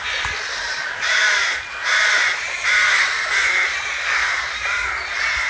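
Rooks cawing from their treetop nests: a steady run of harsh caws, one after another about every second.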